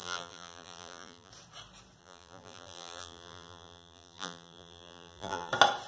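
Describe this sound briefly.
A knife scraping faintly around the inside rim of an aluminium cake tin, loosening the baked cake from the sides.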